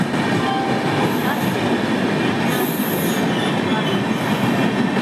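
LHB passenger coaches of a Rajdhani Express rolling past at close range: a steady rumble of wheels on rail, with short high-pitched wheel squeals three times.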